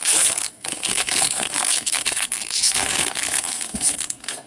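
Foil trading-card pack wrapper crinkling and rustling as it is handled and opened, a dense crackly rustle with a brief break about a second in, stopping about four and a half seconds in.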